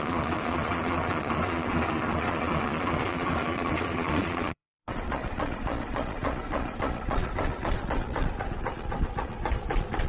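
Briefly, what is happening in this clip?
An engine running with a rapid, even chugging beat.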